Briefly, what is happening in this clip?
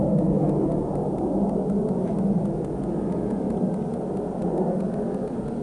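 O.S. .40 two-stroke nitro glow engine of a ski-equipped model airplane running in flight, a steady droning hum that slowly fades as the plane flies off.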